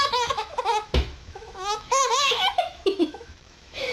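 A baby laughing in repeated high-pitched bursts, one at the start and another about two seconds in, tailing off quieter near the end.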